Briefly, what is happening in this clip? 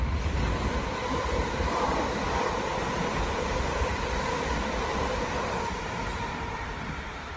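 Class 455 and Class 456 electric multiple units running together past the platform: a loud rumble of wheels on rail with a few sharp clicks and a faint steady motor whine.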